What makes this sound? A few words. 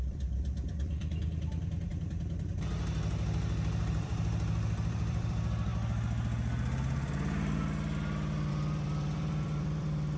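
car engine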